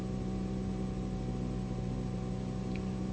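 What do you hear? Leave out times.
Small 4 hp outboard motor running steadily at an even pitch while the catamaran motors along.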